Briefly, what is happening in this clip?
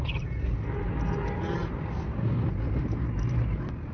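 Steady low outdoor rumble with scattered light clicks and clinks of metal and bead earrings being picked up and handled.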